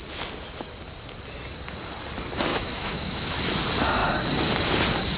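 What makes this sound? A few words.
insects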